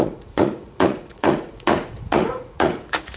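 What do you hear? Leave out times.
Hammer blows on a bull's head resting on a wooden chopping stump.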